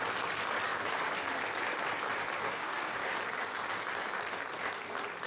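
An audience applauding: dense, steady clapping from many hands that thins out and fades near the end.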